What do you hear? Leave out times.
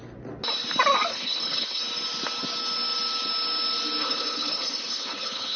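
Small electric air pump running steadily, blowing air into a vinyl air sofa mattress to inflate it.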